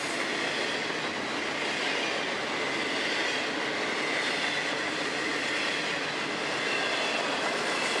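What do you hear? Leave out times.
Double-stack intermodal freight cars of a Florida East Coast Railway train rolling past at steady speed: a continuous rumble of steel wheels on the rails, with a faint, wavering high squeal.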